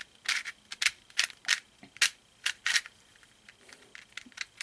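Plastic layers of a LanLan void cube clicking and clacking as the puzzle is twisted by hand, a few irregular sharp clicks a second. A cheap void cube that turns roughly.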